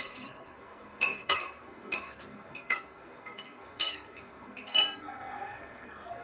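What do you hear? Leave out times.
Eating utensils clinking against dishes during a meal: about two dozen short, ringing clinks, irregular and often in quick pairs.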